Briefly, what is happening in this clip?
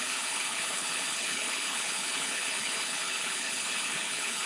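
Lampworking bench torch burning with a steady, even hiss as glass is worked in its flame.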